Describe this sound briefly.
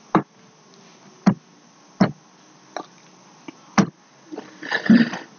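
Computer mouse clicking.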